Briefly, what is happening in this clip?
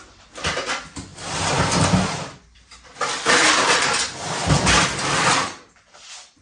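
Handling noise of things being moved about: irregular rustling and scraping.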